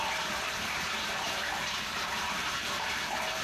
Beselich Niedertiefenbach, Grabenstr. - water in drain
little creek and other waters running in a canal below the street.